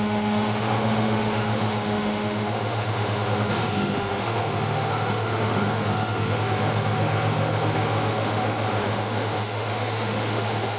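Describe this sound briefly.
Tractor diesel engine running under load, driving a belt-driven rotary mower through tall grass.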